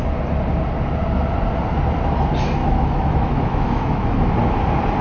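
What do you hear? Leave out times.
Steady running noise of a moving passenger train, heard from inside the carriage by an open door, with a few faint clicks.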